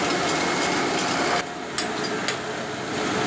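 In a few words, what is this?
machine motor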